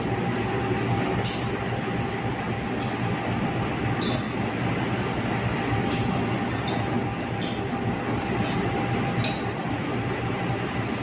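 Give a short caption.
Idling diesel locomotive close by, a loud, steady rumble and hum, with scattered sharp clicks during the first two-thirds.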